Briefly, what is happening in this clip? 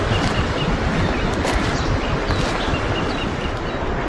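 Steady outdoor background noise, with small birds chirping now and then and a few faint clicks.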